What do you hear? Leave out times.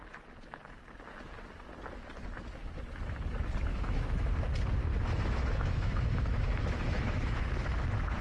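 Wind rushing over the microphone while a mountain bike rides a dirt trail, with scattered knocks and rattles from the tyres and bike.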